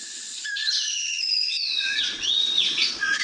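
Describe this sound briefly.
Birds singing.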